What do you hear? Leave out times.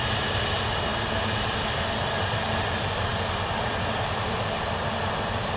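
Intermodal container freight train hauled by a Class 66 diesel locomotive rolling away.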